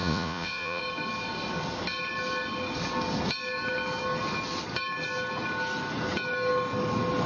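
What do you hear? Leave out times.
Steam locomotive approaching and passing close by.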